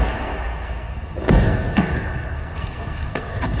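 A car door on a 2018 Nissan Rogue slams shut once, about one and a half seconds in, with a heavy thud, followed by a couple of faint clicks near the end.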